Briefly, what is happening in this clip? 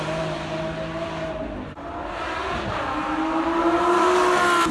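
High-performance supercar engines accelerating hard on a hill climb course. The engines rev up in rising pitch and drop sharply at each upshift.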